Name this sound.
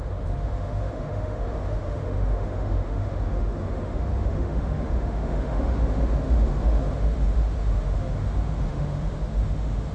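vehicle engine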